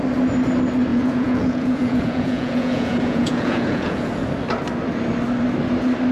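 Riding noise from a bicycle on the move: a steady rush of wind on the microphone over a constant droning hum, with two faint clicks in the middle.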